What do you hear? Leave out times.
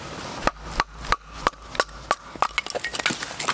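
Fixed-blade knife splitting small sticks of wood into kindling on a chopping stump: several bursts of sharp wooden knocks and cracking as the sticks split.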